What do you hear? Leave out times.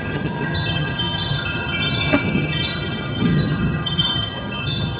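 Wind chimes tinkling, a steady scatter of overlapping ringing notes, with the lower notes holding longer.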